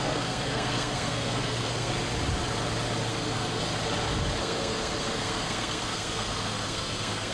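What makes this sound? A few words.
diesel railcar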